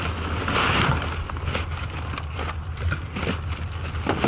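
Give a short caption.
Rustling and crinkling of bags and packaging being handled.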